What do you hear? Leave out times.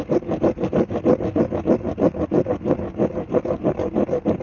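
Plastic spirograph gear rolling inside a toothed ring, its teeth clicking against the ring's teeth in a rapid rattle as a pen pushes it round on paper.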